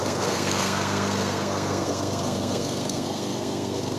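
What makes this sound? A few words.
lawn mower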